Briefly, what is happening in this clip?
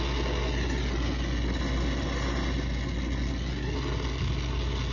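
Brazing torch flame hissing steadily while it heats copper refrigerant line joints, over a steady low machinery hum.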